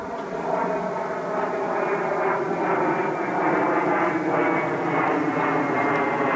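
An engine drone swells up over about a second, then holds steady and loud with its pitch slowly falling, as from a passing motor.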